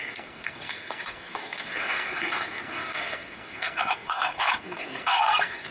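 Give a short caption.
Kitchen utensils clinking and scraping against dishes and pots in irregular strokes.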